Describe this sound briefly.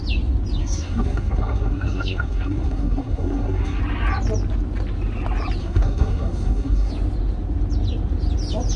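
Farmyard poultry in the background: hens clucking now and then, with many short, high, falling chirps scattered throughout over a steady low hum.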